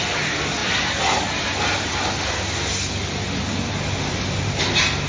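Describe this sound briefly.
Pressure-washer spray hissing and splashing against a car's underside, with a steady low hum beneath and a few brief louder splashes.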